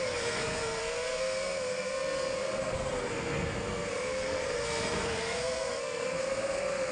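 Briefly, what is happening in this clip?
Whine of a racing quadcopter's four Quanum 2204 2300KV brushless motors spinning KingKong 5040 three-blade props, heard from the onboard camera.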